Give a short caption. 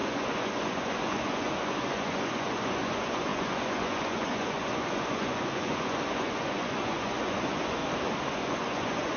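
White-water river rapids rushing steadily over boulders, an even, unbroken noise of fast water.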